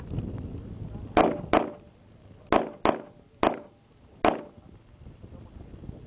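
Six gunshots, in two quick pairs and then two singles, over about three seconds.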